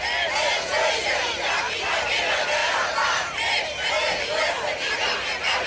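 Large crowd of demonstrators shouting and chanting together, many voices overlapping at once, with a brief dip just after the start.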